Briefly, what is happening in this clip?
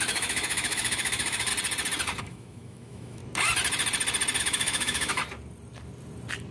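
Yamaha R6 sportbike's inline-four engine idling through a candy-red Toce exhaust.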